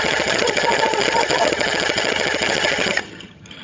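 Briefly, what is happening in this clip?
Airsoft rifle firing long full-auto bursts, a rapid, even chatter of shots.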